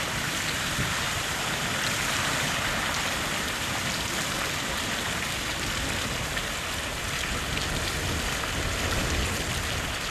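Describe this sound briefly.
Water rushing steadily through an open dam spillway gate and churning into white-water rapids below.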